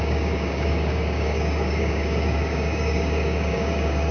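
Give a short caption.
Cabin noise of a single-engine turboprop running while the aircraft taxis.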